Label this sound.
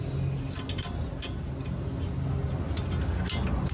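metal hardware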